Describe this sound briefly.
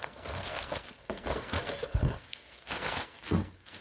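Plastic wrap being torn off a trading-card box and crinkled, along with its cardboard being opened, in irregular bursts of tearing and crinkling.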